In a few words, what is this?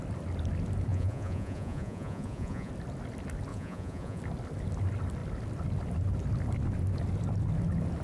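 glacier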